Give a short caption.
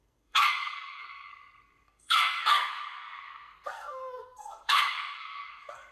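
Bichon Frise puppy barking repeatedly at his food bowls, demanding to be fed.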